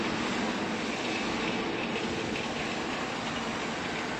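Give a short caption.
Steady mechanical running noise of a hydraulic baling press, its motor and pump working at an even level.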